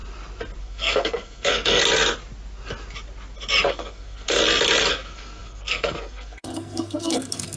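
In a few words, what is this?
metal bowl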